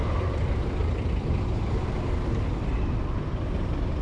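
Steady low rumble of motor traffic (cars, trucks and buses) in a congested road, picked up by a cyclist's chest-mounted action camera.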